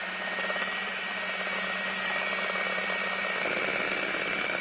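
Electric hand mixer running steadily, its twin beaters whipping cream and sugar in a glass bowl. The motor's hum shifts slightly about three and a half seconds in.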